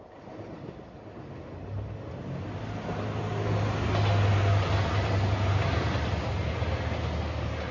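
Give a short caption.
A four-car JR Shikoku 2700 series diesel limited-express train passing on the rails, with a low engine drone and the rush of wheels.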